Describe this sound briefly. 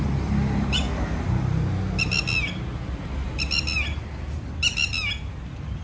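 Red-wattled lapwing calling repeatedly, sharp high notes in quick runs, over a steady low rumble of road traffic.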